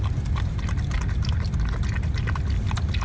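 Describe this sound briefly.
Golden retriever lapping warm corn soup from a small hand-held bowl: quick, irregular wet lapping clicks over a steady low rumble.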